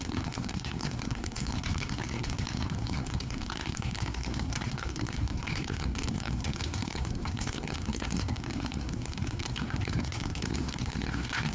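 A fire crackling and popping over a steady low rumble of burning, with sparks snapping irregularly and one sharper pop near the end.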